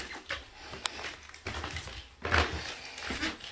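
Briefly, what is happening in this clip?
Footsteps climbing carpeted stairs.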